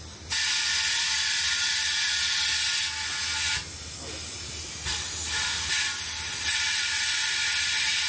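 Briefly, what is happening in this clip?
Compressed air hissing in three long spells as a dump truck tire is aired up on its rim, each spell starting and stopping abruptly. There are two sharp pops.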